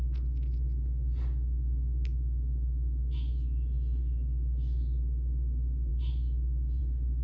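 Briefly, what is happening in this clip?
A steady low hum.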